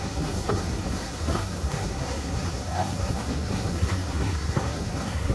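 Heritage steam-hauled passenger train running along the line, heard from a carriage: a steady low rumble with occasional sharp clicks of the wheels over rail joints.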